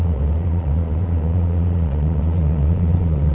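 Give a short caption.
A motor vehicle's engine running steadily with a low hum.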